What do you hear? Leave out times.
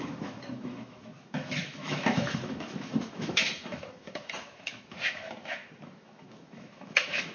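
Two dogs playing rough over a hard plastic ball toy: dog sounds mixed with scuffling and knocks of the toy, coming in irregular bursts.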